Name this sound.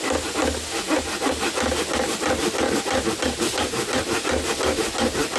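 bamboo working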